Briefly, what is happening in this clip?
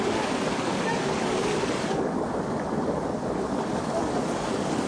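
Polar bear splashing and thrashing in a pool, water churning and spraying without let-up.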